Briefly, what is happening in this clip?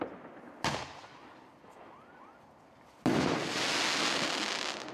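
2-inch, 8-shot Roman candle firing shot after shot: each a sharp launch thump.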